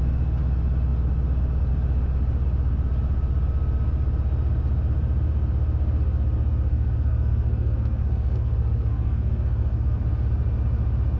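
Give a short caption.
Shacman X3000 heavy truck, fully loaded, heard from inside the cab at a steady cruise: a low, even engine drone that holds one pitch throughout, with road noise over it.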